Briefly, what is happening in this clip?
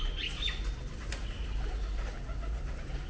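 Birds calling outdoors.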